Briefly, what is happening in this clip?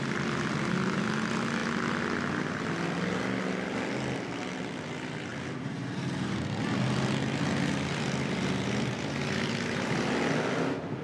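Several demolition derby trucks' engines revving hard and unevenly, their pitch rising and falling as the vehicles push and ram one another.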